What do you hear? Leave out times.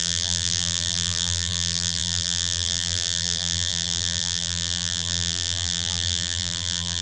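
Steady high-pitched drone of an insect chorus in the trees over a low wind rumble.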